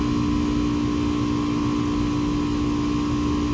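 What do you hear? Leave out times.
A steady hum holding a few constant tones, unchanging in level throughout.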